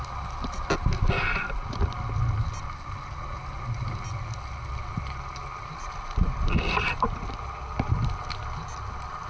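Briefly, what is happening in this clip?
Water at the sea surface around a snorkelling freediver.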